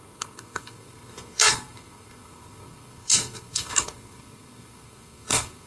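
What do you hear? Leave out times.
A series of about eight sharp, irregular clicks at uneven intervals.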